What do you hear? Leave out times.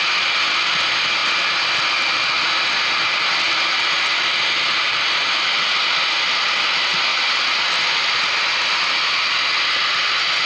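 Sound-equipped HO scale model diesel locomotives, a CP ES44AC and a Conrail SD60I, running under power with their onboard speakers playing steady diesel engine sound and the wheels rolling on the track. The sound is thin and weighted to the high end, as small speakers make it.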